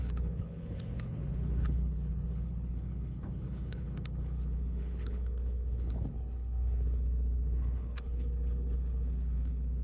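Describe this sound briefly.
Steady low drone of a sportfishing boat's diesel engine running, with a few light clicks and knocks over it.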